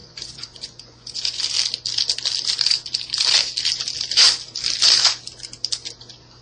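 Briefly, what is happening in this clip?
Yu-Gi-Oh booster pack's foil wrapper crinkling and being torn open by hand.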